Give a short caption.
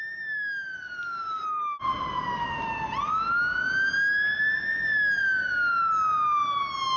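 Danish police siren wailing.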